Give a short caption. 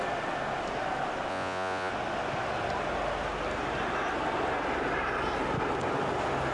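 Steady pitch-side hiss of an empty football stadium with no crowd, with faint shouts from players.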